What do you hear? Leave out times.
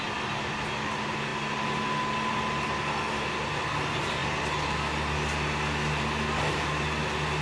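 Inside a JR West 207 series 1000 subseries electric train with Toshiba GTO inverters, running along the line.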